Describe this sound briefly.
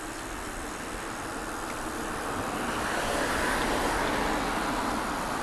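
Road traffic.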